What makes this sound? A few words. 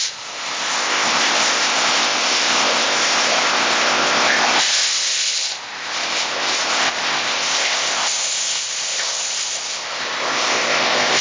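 packaging machine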